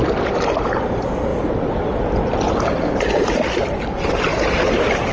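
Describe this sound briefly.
Steady rush of river water below a dam.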